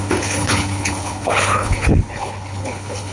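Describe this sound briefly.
A dog giving short whines and barks while playing, over a steady low hum.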